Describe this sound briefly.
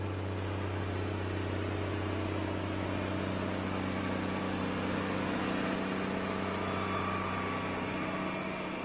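Big Bud 525/50 four-wheel-drive tractor's diesel engine running steadily under load as it pulls tillage and plowing implements across a field: a loud, even low drone.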